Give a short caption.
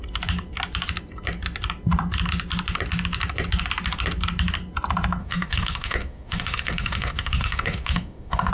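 Fast typing on a custom 60% mechanical keyboard with lubed and filmed Feker Holy Panda tactile switches, PBT keycaps, an aluminium plate and a plastic case.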